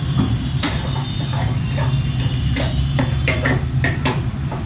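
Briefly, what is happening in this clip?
Metal spatula scraping and clinking against a stainless steel pan as egg bhurji is stirred, in many short irregular strokes, over a steady low hum.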